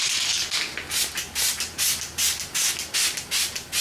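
Make Up For Ever setting spray (Light Velvet Air) pumped onto the face: a long hiss of mist, then a run of quick spray bursts, about two or three a second.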